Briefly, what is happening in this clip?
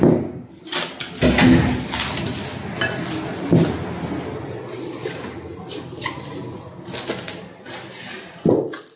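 Plastic cling film being pulled off its roll and stretched and pressed over a bowl, crinkling and crackling irregularly, with light knocks as the bowl is handled.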